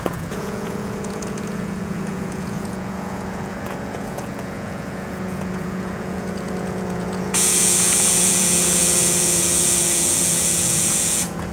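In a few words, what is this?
spray can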